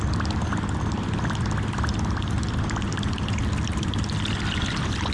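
Water splashing and dripping close by the kayak: many small scattered drips and ticks over a steady low rumble.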